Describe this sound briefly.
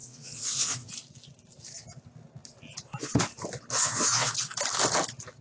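Shrink-wrap, cardboard and foil wrapper crinkling and tearing as a sealed Upper Deck SP Authentic hockey card box and a pack inside it are opened by hand.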